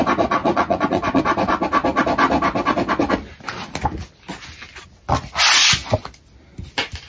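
A scratch-off lottery ticket being scratched with a coin-sized scratcher: quick, even back-and-forth strokes, several a second, that stop about three and a half seconds in. After that come a few light handling clicks and one short brushing sound near six seconds as the card is moved.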